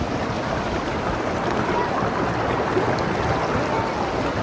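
Shallow mountain stream rushing steadily over rocks and small drops, a continuous even rushing of water.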